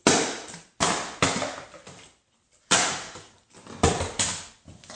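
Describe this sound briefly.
Small plastic water bottles being flipped and landing on a wooden tabletop.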